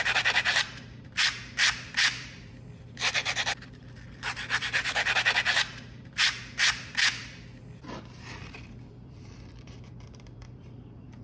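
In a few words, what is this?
sandpaper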